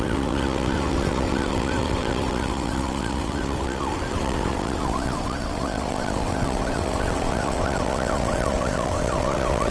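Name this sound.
siren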